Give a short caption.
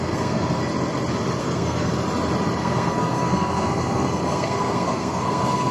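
Diesel engines of a JCB backhoe loader and a mud-bogged combine harvester running steadily during a cable-tow recovery, with a steady high whine above the engine noise.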